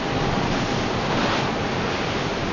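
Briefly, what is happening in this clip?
Wind buffeting the microphone on the open deck of a ferry under way, over the rush of sea water along the hull.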